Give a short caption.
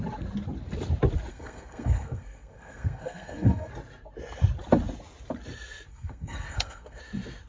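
Irregular low knocks and rubbing as a baitcasting reel is cranked against the pull of a heavy fish.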